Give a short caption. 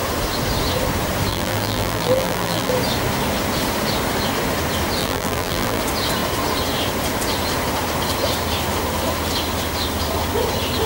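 Small birds chirping, with many short high-pitched chirps repeating throughout, mixed with scattered lower, shorter calls, over a steady low background hum.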